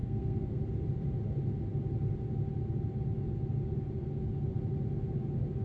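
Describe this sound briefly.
Boeing 777-300ER cabin noise during the climb after take-off: a steady low rumble from the GE90 engines and the airflow, heard from inside the cabin, with faint steady whining tones above it.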